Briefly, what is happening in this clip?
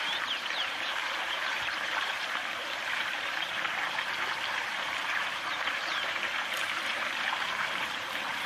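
Steady rush of running water, like a small stream or trickle.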